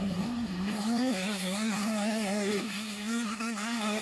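85 cc two-stroke motocross bikes revving hard, their engine pitch rising and falling repeatedly as the riders work the throttle and gears, with one bike passing close near the end.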